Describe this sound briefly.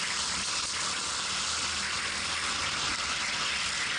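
Go-kart running at racing speed, its engine under a steady rush of wind over a helmet-mounted microphone.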